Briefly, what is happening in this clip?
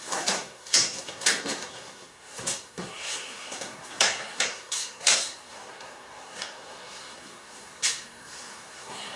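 Irregular metal clanks and knocks as a steel bracket is worked in a bench vise and handled, about a dozen sharp hits scattered over the stretch.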